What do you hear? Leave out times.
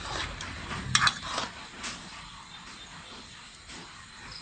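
Metal ladle stirring soup in a metal pot, clinking against the pot's side now and then.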